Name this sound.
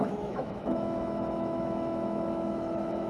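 CNC router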